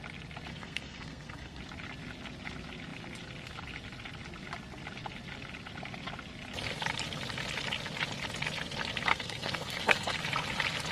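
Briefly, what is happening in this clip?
Catfish deep-frying in a pan of hot oil.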